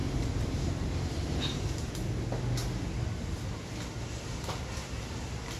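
Steady low background hum, with a few light clicks and rustles of a paper slip being handled.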